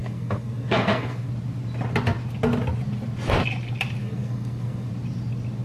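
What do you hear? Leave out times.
Kitchen handling sounds: refrigerator door and plastic bottles clicking and knocking.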